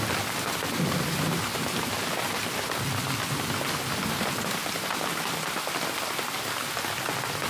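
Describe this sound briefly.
Steady rain falling.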